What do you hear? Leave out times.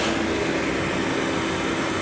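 Quantum PSV pressure-support ventilator cycling against a partly taped-over air outlet.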